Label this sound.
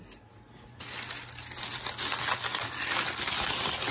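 plastic bag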